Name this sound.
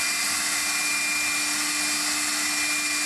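CNC router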